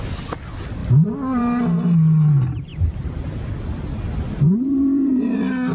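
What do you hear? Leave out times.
Lions mating.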